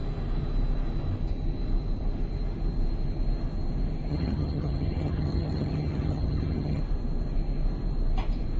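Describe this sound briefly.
Indesit washing machine spinning: a steady low rumble from the drum, with a high motor whine that climbs slowly in pitch.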